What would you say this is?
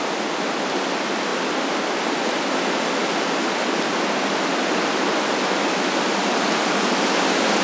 Soundscapes > Nature
Wind gusts building and declining in a grove of Eucalyptus trees on the lee side of a hill. Mic pointed up at the canopy and shielded from the wind by a tree and my body.